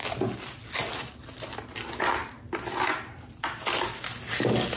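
Plastic cling film being pulled off its roll, torn and stretched over a mixing bowl: irregular crinkling and rustling, with a louder clack near the end.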